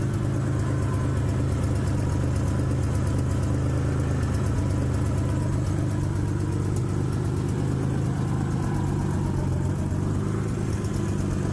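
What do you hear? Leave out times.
Carburetted Nissan VG30 3.0-litre V6 idling steadily, its carburettor fitted with a Percy's Adjust-A-Jet for tuning the fuel mixture.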